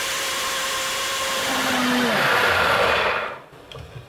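High-powered countertop blender running at speed, blending a liquid mix of oats, sunflower seeds and soy milk into a creamy base. It gets louder just before three seconds in, then winds down and stops, followed by a light click or two.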